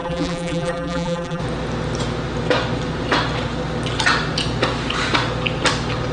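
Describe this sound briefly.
Close-up eating sounds of a person chewing instant noodles: quiet wet chewing and soft mouth ticks.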